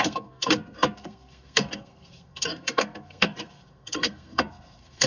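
A 24 mm spanner turning the adjuster on an adjustable camber arm makes about a dozen sharp metallic clicks, coming unevenly every half second or so. The adjuster is being wound to push the wheel out and set the camber.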